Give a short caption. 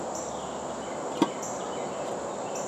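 Insects chirping in short, irregularly spaced pulses over a steady high buzz, with a steady background hiss.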